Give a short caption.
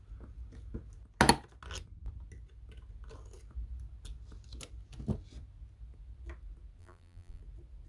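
Small metal repair tools (tweezers, a pry tool, a small screwdriver) clicking, tapping and scraping on an emptied iPhone XS Max housing. Scattered faint clicks.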